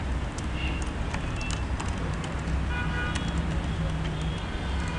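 Computer keyboard typing, light irregular key clicks, over a steady low background rumble.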